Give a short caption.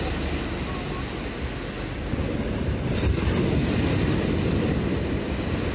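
Loud, steady seashore noise: wind rumbling on the microphone.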